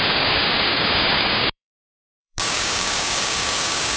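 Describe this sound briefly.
Steady hiss of static from an RTL2832 SDR receiver running in HDSDR, with no FM station audio coming through.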